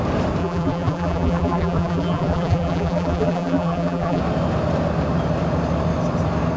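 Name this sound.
bus engine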